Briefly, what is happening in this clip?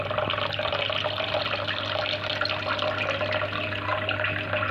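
Thin stream of water from a small tabletop waterfall falling into a glass fish tank: a steady trickle and splash.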